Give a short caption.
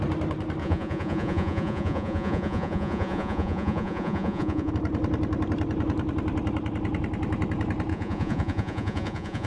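Small wooden boat's engine running under way with a rapid, even chugging beat.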